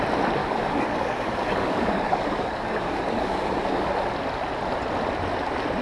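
Steady rush and swirl of river current, with a hooked dourado churning the surface close by.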